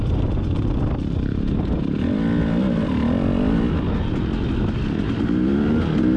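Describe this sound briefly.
Husqvarna TX300i two-stroke fuel-injected dirt bike engine heard close up while riding.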